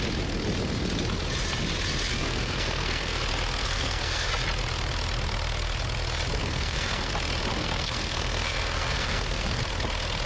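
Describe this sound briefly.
Massey Ferguson 35's 2.3-litre four-cylinder diesel engine running steadily under load, pulling a two-furrow mounted plough through the soil.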